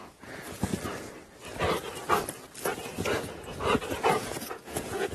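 Belgian Malinois panting faintly in short, quick breaths during ball play.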